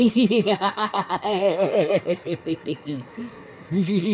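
A woman laughing in quick repeated ha-ha pulses: one long run of laughter, then a second burst near the end.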